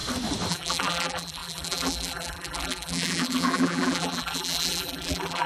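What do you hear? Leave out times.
Water from a garden hose spraying onto a car, a steady rushing hiss as the car is soaked before washing.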